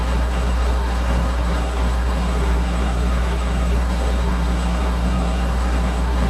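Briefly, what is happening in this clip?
Steady electrical hum with a faint hiss on the broadcast audio line, unchanging throughout.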